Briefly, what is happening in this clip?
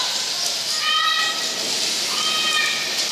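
Women curlers' drawn-out shouted calls in an arena.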